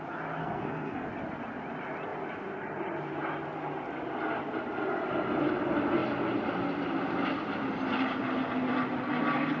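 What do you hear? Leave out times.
Cessna Citation business jet's twin turbofan engines on landing approach.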